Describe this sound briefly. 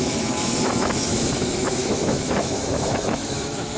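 Several racing karts' engines running round a dirt oval during a heat, revving and easing so the engine note rises and falls.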